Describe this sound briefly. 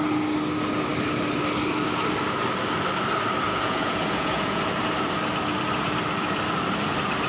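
A Solis 50 tractor's diesel engine running steadily while it drives a tractor-drawn Makreis coffee harvester, with the harvester's machinery adding to the steady mechanical noise.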